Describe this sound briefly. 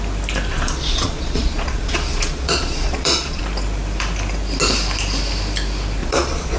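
Metal chopsticks clicking and tapping against a ceramic plate and a small sauce bowl while slices of sashimi are picked up and dipped: a scatter of light, irregular clicks, about a dozen in all.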